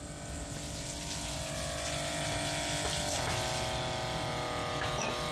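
Small electric water pump switched on and running steadily, pumping feedwater from a bucket into a steam boiler. It starts abruptly, a motor hum with several steady tones over a watery hiss.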